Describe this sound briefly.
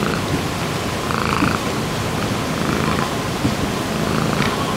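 Long-haired calico cat purring steadily while being stroked, with a few soft clicks along the way.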